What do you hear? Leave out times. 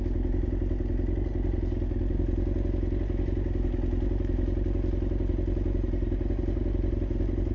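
Sport motorcycle engine idling steadily while the bike stands still.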